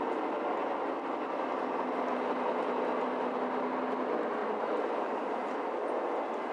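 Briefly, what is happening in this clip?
Mercedes-Benz Citaro C2 G articulated bus with a tower-mounted rear diesel engine running, heard from inside the passenger cabin as a steady hum of engine and rolling noise.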